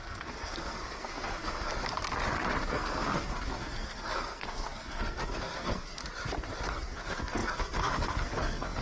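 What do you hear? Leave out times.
Trek Slash 7 mountain bike descending a loose shale-and-dirt trail: continuous tyre noise over gravel and dirt with rapid clicking and rattling of stones and the bike's parts.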